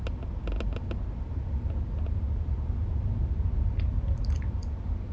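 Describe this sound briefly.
Low rumble of a car rolling slowly through a toll lane, heard from inside the cabin.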